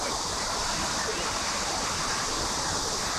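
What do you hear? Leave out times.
A steady, even outdoor hiss, strongest high up and unchanging throughout, with faint, low murmured speech over it.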